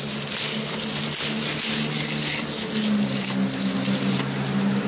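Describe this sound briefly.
Oberhasli goat browsing on weeds: scattered sharp snaps and crunches as it tears and chews leaves and stems.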